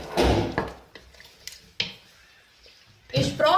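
Spoon stirring thick curry in a stainless steel pressure-cooker pot, scraping for about a second, then a few light clicks and one sharp clink of the spoon against the pot about one and a half seconds in.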